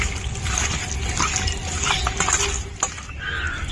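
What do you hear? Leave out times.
Raw chicken pieces being mixed into a wet marinade of spices and mustard oil: soft squelching with small clicks.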